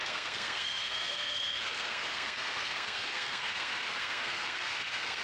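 Television studio audience applauding steadily after a comedy punchline, with a brief high steady tone about half a second in.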